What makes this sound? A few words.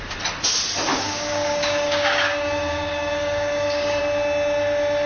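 car lift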